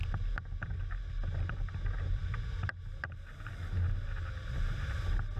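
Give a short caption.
Off-road trial car's engine running hard, heard from inside the cabin, its pitch rising and falling with the throttle.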